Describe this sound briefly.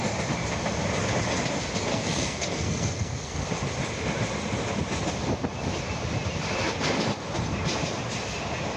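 Moving passenger train heard from alongside the coach at speed: a loud, steady rush of wheel and rail noise, with the clatter of wheels over rail joints now and then.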